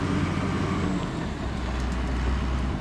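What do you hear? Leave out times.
Case crawler bulldozer's diesel engine running under load, its pitch dropping and rising several times as the machine pushes through brush.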